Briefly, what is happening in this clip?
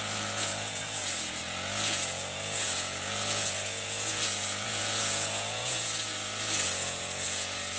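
Chinese-made Honda-type four-stroke backpack brush cutter running under load.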